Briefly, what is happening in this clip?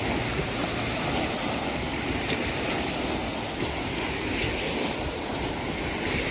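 Small waves washing on the shore, with wind buffeting the microphone.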